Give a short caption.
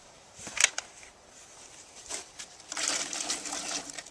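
Scattered knocks and clicks of utensils and a bowl against a cast-iron Dutch oven.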